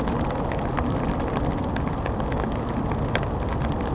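Rain falling steadily, with scattered drops ticking irregularly on a fishing umbrella overhead.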